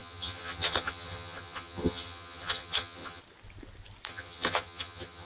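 Bare feet walking over wet gravel and sandy ground, an irregular run of crunching and squelching steps with a few sharp clicks from stones.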